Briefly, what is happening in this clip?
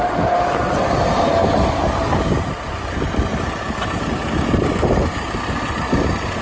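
Cat 420F backhoe loader's diesel engine running.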